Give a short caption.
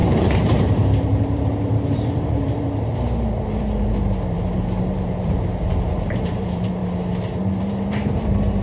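Dennis Enviro500 MMC double-decker bus's engine and driveline running on the move, heard from inside the upper deck: a low rumble with a steady whine that steps up and down in pitch several times as the bus changes speed.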